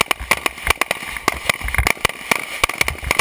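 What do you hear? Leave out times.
A firing line of carbines shooting at once.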